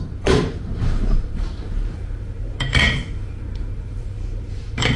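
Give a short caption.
Clinks and knocks of dishes on a stainless-steel kitchen scale as a porcelain plate is set on it and slabs of dark chocolate are laid on the plate: about seven separate knocks.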